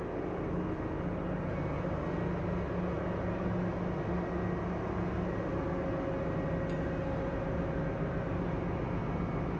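Steady drone of ship's engine-room machinery, a constant low hum with no breaks.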